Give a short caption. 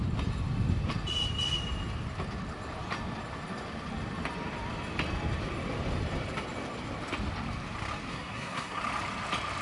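Engine of a bus converted to run on rails, running as the railbus moves off along the track and slowly fades.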